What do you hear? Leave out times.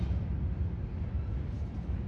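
A train rolling past on the rails: a steady low rumble of wheels and cars, with a few faint clicks scattered through it.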